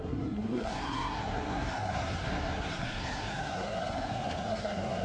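Brushless motors and propellers of an FPV freestyle quadcopter (Ethix Stout 2306 1750 kV motors) whining, the pitch gliding with the throttle: low at the start, rising sharply about half a second in, wavering through the middle and climbing steeply near the end. A steady low rumble of wind noise runs underneath.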